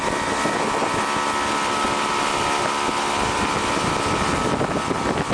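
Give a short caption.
Motorboat engine running steadily at speed over the rush of the boat's wake, with wind buffeting the microphone.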